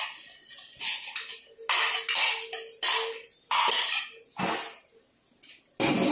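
Metal spoon scraping and knocking against a clear plastic food-processor bowl and a glass mixing bowl as chopped onion mixture is spooned out: a string of sharp clinks and knocks, some with a brief ring, the loudest clatter near the end.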